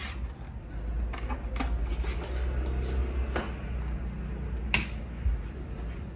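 Handling noise from a plastic Huawei B612 router and its power cable: scattered light clicks and knocks, with one sharp click about five seconds in, over a steady low hum.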